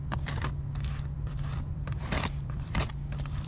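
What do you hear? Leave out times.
Heat pump air handler running with a steady low hum, while foil-jacketed flex duct crinkles and scrapes under hands pressing it down to seal a leak at the cabinet connection.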